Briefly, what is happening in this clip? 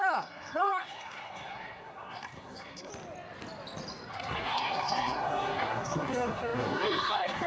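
Basketball game sound in a large hall: a ball bouncing on the court, sneakers squeaking and many overlapping voices from players and spectators.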